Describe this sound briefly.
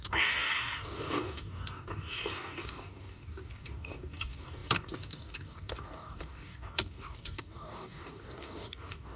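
Close-miked eating sounds: noodles and chicken soup slurped from bowls, chewing, and chopsticks clicking against porcelain bowls in many short ticks.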